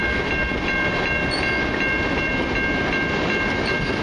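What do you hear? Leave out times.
Freight train's hopper and tank cars rolling past, a steady rumble with wheel clatter, and a steady high ringing held over it.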